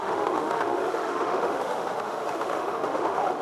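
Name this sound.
skateboard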